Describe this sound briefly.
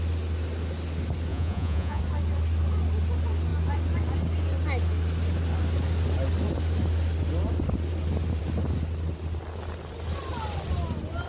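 A tour boat's engine drones steadily under the rush and splash of its wake along the hull, with wind buffeting the microphone.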